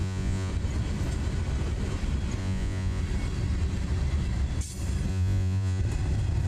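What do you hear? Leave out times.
Mixed freight cars of a passing train (boxcars, covered hoppers and tank cars) rolling by close at hand: a loud, steady rumble of steel wheels on the rails.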